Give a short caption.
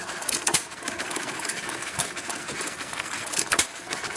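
Antique John Deere hit-and-miss gas engine running a belt-driven water pump.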